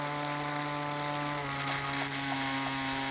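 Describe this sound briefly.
Onboard electric drive of a radio-controlled Rescue 17 fireboat running under way, a steady motor whine that shifts pitch in steps a few times as the throttle changes, over water rushing past the hull.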